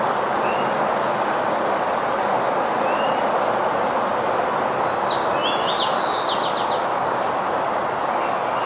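A small bird gives two short rising chirps, then sings a brief phrase of quick notes ending in a trill about halfway through, over a steady background rush.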